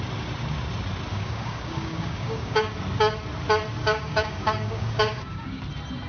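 A vehicle horn tooting seven short times in quick succession, over the steady low rumble of a truck's engine as a parade float rolls past.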